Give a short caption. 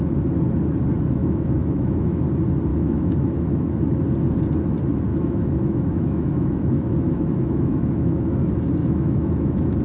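Steady cabin noise of a Boeing 737-800 climbing after takeoff, heard at a window seat over the wing: the deep, even rumble of its CFM56 turbofan engines and rushing air, with a faint steady hum above it.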